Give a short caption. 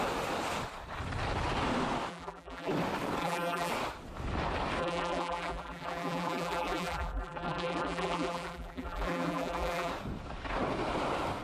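Skis turning down a snow slope in linked turns.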